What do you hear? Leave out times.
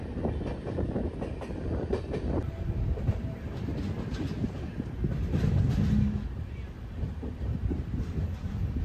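Passenger train coaches running along the track, heard from an open doorway: a steady low rumble of wheels on rail with irregular clickety-clack from the rail joints.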